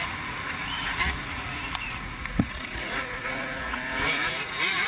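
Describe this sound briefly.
KTM motocross bike engine revving hard and dropping off again and again as the rider accelerates, shifts and brakes through corners and straights, heard from a camera on the bike with wind and dirt noise.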